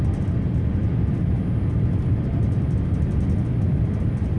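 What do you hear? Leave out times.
Steady cabin noise inside a Boeing 787-8 Dreamliner descending on approach, a deep even rumble of its GE GEnx-1B engines and airflow with a faint steady whine above it.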